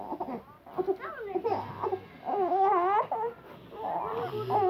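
A toddler's voice making a string of whiny, cry-like sounds: several drawn-out, high-pitched notes that waver in pitch, about a second apart.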